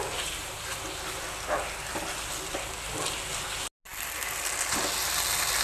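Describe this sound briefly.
Blended spice paste sizzling and frying in a wok, being sautéed until dry.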